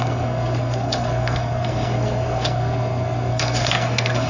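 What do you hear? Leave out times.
Paper backing crinkling and rustling as vinyl-backed butyl mastic tape is pulled off its roll and wrapped around a coax connector: scattered light crackles.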